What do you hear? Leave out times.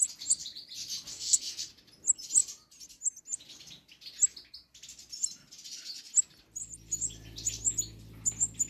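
European goldfinch nestlings giving rapid, high-pitched begging chirps in repeated dense bursts.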